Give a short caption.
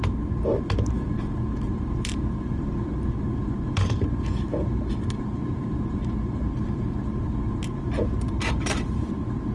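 Small metal clicks and taps, about a dozen at irregular intervals, as a disassembled Medeco lock cylinder and its pins and tools are handled and set down on a pin tray, over a faint steady hum.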